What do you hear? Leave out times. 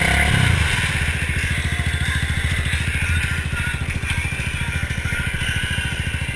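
Quad ATV engine running steadily, with a few short throttle blips as the machine sits hung up on a log in swamp mud.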